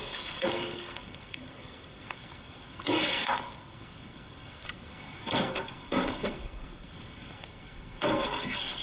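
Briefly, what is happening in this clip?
A serving spoon scraping and knocking against a frying pan and a cast iron camp oven as browned diced beef is scooped from one to the other, with about eight separate, irregularly spaced clacks. A faint sizzle comes from the hot pan underneath.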